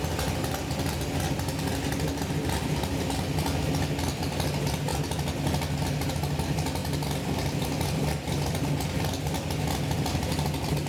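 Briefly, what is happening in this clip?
A 427 cubic-inch small-block Chevy V8 with a mechanical roller cam and Holley carburettor running on an engine run stand at a steady idle, with no revving.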